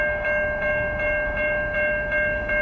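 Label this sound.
crossing bell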